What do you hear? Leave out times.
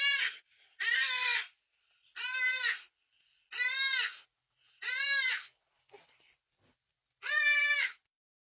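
Young leopard calling.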